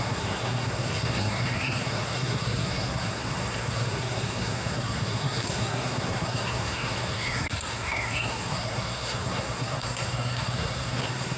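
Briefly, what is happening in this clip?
Forest ambience.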